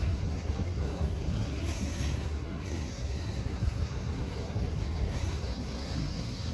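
Tank cars of a freight ethanol train rolling past at close range: a steady low rumble of steel wheels on rail, with a higher wheel squeal coming in about one and a half seconds in and again near the end.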